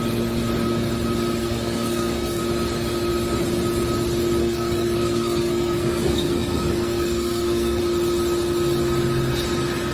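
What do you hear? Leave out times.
Hydraulic scrap metal baler running: a steady hum and whine from its hydraulic power unit while the cylinders swing the press lid.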